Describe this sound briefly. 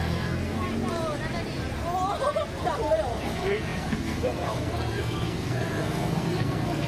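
Several people chatting as they walk along a street, with a motor vehicle engine running nearby.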